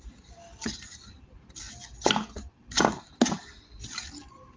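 A wooden hamster wheel on its stand being handled, giving four short sharp knocks and clacks of wood spread over a few seconds.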